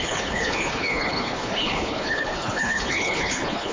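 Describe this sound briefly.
Outdoor ambience: a steady background rush with small birds chirping throughout in quick runs of short, falling notes.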